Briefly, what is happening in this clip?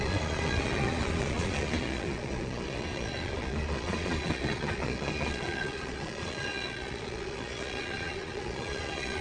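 Freight train of tank cars rolling steadily past a grade crossing: loud, continuous wheel-on-rail noise with a steady high-pitched squeal from the wheels.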